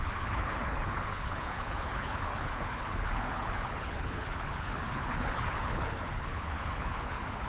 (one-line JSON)
{"title": "essen, emscherstraße, unter autobahnbrücke - Essen, Emscher street under highway bridge", "date": "2014-04-09 08:00:00", "description": "A second recording at the same spot - some years later\nEine zweite Aufnahme am selben Ort, einige Jahre später\nProjekt - Stadtklang//: Hörorte - topographic field recordings and social ambiences", "latitude": "51.51", "longitude": "7.03", "altitude": "43", "timezone": "Europe/Berlin"}